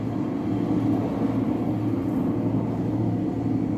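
A steady low rumble with no change or break.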